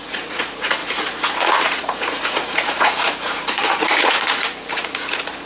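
Paper bag of granulated sugar and a measuring cup being handled: irregular soft rustles and light knocks, busiest about one and a half seconds in and again just past the middle, as a cup of sugar goes into a glass bowl.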